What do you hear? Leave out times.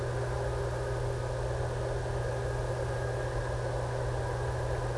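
Steady low hum and hiss of background noise.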